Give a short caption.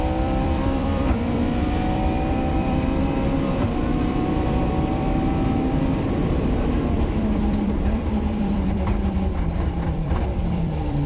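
Opel Kadett 2.0 Rallye's four-cylinder engine at full effort, heard from inside the cockpit with road and gravel noise.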